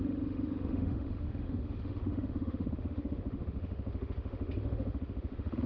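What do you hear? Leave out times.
Engine of an off-road vehicle running steadily under way, its pitch rising and falling now and then with the throttle.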